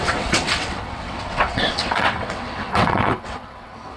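Handling noise: a few short knocks and a brief clatter, the sharpest about halfway through, as a prop skull is fetched and set down on the top of a box.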